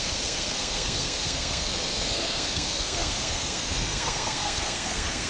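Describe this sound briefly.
A tall waterfall falling onto rocks, a steady even rushing of water.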